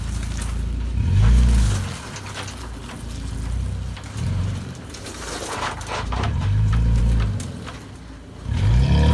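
Third-generation Toyota Tacoma's engine revving in about four short bursts of throttle, each rising and falling in pitch, with low running in between, as the truck crawls up and over rock.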